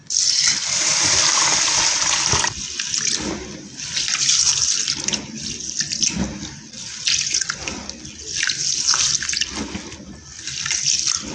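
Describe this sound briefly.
Water pouring into a plastic bowl of rice.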